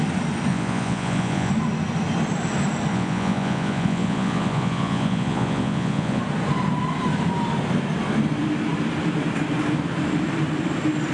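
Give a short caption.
MBTA Red Line subway train pulling into an underground station: a steady rumble.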